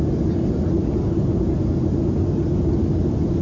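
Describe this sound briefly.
Cabin noise inside a Boeing 737-700 on the ground after landing: the CFM56-7B engines and airframe give a steady rumble with a constant low hum.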